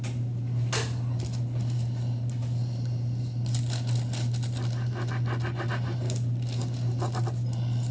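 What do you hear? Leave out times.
Table knife scraping and tapping on paper laid over a counter as it cuts through a soft, crumbly lump, in scattered short strokes with a quick run of them early on. A steady low hum sits under it.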